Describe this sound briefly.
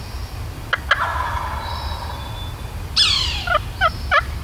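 Wild turkeys.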